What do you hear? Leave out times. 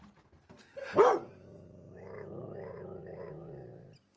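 Young Dalmatian–Border Collie cross growling low.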